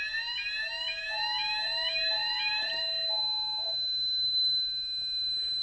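Fire alarm sounders sounding together, several rising sweep tones out of step with one another, each repeating about twice a second, over a steady high tone: the system is in full alarm from a smoke detector test. The sweeps stop about three to four seconds in, leaving the steady tone.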